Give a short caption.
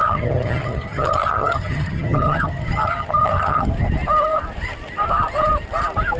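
A chorus of snow goose calls: many short, high, yelping calls repeating and overlapping throughout. Wind rumbles on the microphone underneath.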